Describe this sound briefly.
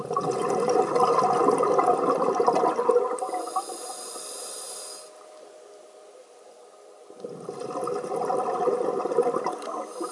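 Scuba diver's own breathing through a regulator.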